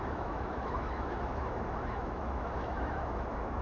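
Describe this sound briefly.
Steady low-pitched background noise, even in level, with no distinct events.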